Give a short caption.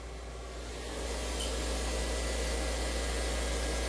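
CNC turning-center sub-spindle on a Doosan Lynx 220LSYA running at speed, a loud steady rush over a low hum that eases and picks up again.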